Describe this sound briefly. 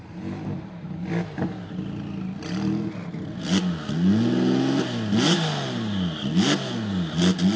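Twin-turbo Porsche GT2 flat-six revving up and down in bursts, with sharp cracks between revs.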